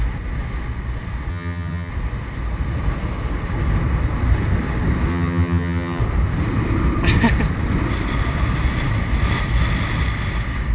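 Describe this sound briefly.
Wind noise from the airflow over the camera microphone on a paraglider in flight, a steady low rush that swells and eases as the glider turns.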